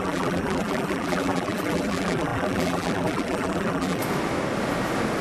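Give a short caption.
Subway train noise.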